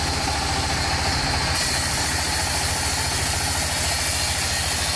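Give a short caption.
A sawmill's log band saw running, with a steady low drone from its drive.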